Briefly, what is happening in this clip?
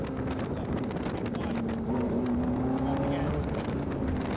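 Ferrari F430's V8 engine revving up and dropping back again and again as the car accelerates and slows, its pitch climbing and falling several times.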